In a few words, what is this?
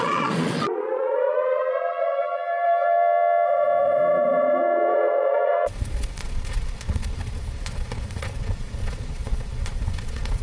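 sound samples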